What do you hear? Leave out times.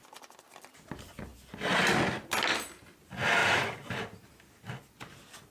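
Plastic screw cap being twisted off a bottle of epoxy resin.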